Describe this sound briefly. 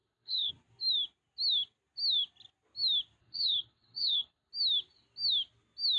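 Wild quail chicks peeping.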